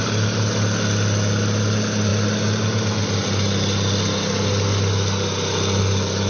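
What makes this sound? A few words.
diesel engine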